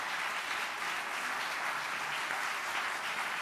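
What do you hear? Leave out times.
Audience applauding steadily in the house as the aria ends.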